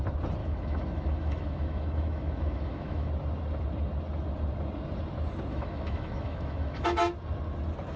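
Steady low drone of a Hyundai coach's engine and road noise, heard from inside the cabin. About six and a half seconds in, a vehicle horn gives two quick toots.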